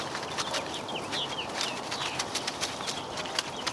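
Birds chirping in short falling calls, over a steady run of irregular sharp ticks.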